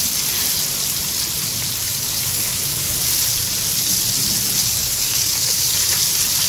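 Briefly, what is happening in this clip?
Chicken skin deep-frying in a wok of hot oil, sizzling steadily.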